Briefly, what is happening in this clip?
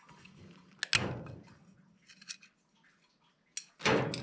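Metal clunks as an electric blower motor and its sheet-metal mounting plate are handled and set down on a hard surface. There are four or five separate knocks.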